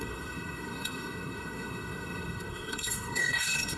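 Small metal hardware clinking and jingling in a short burst about three seconds in, with a bright metallic ring, over a steady low background hum.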